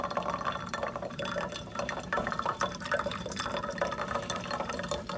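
A thin stream of hot water from a gooseneck kettle pouring in circles onto wet coffee grounds in a stainless steel micro-mesh pour-over filter: a faint, steady trickle.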